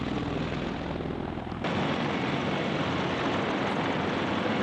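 CH-53 heavy-lift helicopter's rotors and turbine engines running close by, a loud steady din with a fast rotor beat. It gets suddenly louder and brighter a little over one and a half seconds in.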